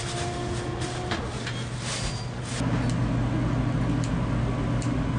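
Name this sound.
scissors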